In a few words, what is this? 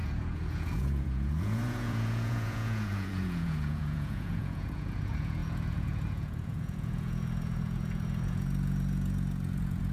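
car engine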